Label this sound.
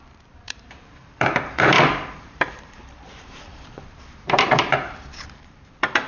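sewing machine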